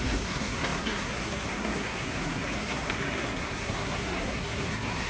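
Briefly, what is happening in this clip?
Brass HO-scale Southern Pacific MC-4 cab-forward model steam locomotive running past on the track: a steady rumble of its wheels and drive rolling on the rails, with a few faint clicks.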